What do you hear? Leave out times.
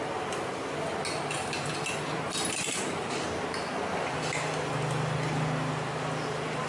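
Light, irregular clicks and crinkles of thin aluminium strips cut from a drink can as they are handled and bent by hand.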